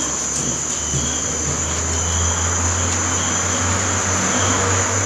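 Crickets trilling steadily in the background, a faint continuous high-pitched drone, over a low hum.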